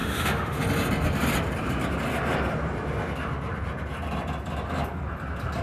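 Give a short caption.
Freight train moving in a rail yard: a diesel locomotive's steady low rumble.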